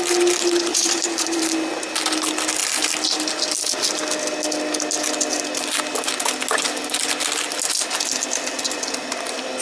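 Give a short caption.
Small plastic artificial nail tips clicking and clattering as they are handled and dropped into a storage box, a fast, irregular run of light clicks.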